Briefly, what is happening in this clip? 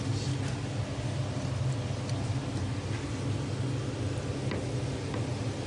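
Steady low machinery hum, with a few faint ticks as a butcher's knife slices a steak from a beef top round on a cutting board.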